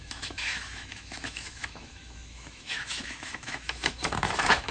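Paper pages of a picture book being handled and turned: rustling and crinkling in two bursts, the louder one as a page flips over near the end.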